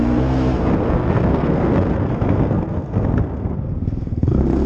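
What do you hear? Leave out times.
Motocross bike engine heard from on board, revving up and falling back again and again as the rider accelerates, shifts and brakes around the dirt track.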